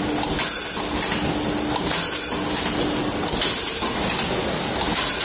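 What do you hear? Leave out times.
Automatic tube filling machine running: a steady clatter of repeated mechanical knocks from the indexing table and actuators, with air hissing throughout. A steady hum under it stops and restarts a few times.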